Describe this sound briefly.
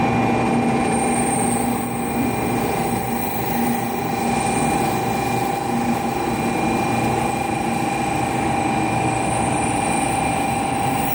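N700A-series Shinkansen train pulling slowly into the platform.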